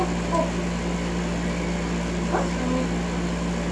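A steady low hum, with a short high-pitched, voice-like tone right at the start and a few faint small noises later.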